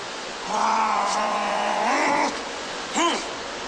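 A man's martial-arts shouts (kiai): one long held yell starting about a second in and lasting under two seconds, then a short sharp shout a little after three seconds in.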